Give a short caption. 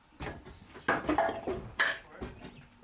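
A few sharp knocks and clattering, with indistinct voices in between.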